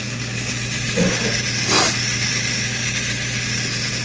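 Loose resin diamond-painting drills rattling in a small plastic tray as it is shaken to make them settle facet side up: a soft, continuous sizzling rattle with a brief louder rush about two seconds in.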